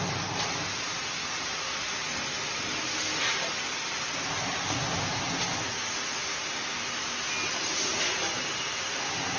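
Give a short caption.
Vertical form-fill-seal pouch packing machine running with a steady hiss.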